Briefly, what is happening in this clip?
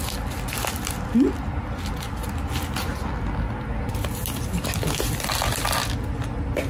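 Instant cup udon being unpacked by hand: plastic seasoning packets and the cup's lid torn open and crinkled in scattered short bursts, with sharp clicks of packaging being handled.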